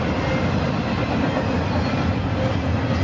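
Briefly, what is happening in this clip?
Double-stack intermodal container cars of a freight train rolling past close by.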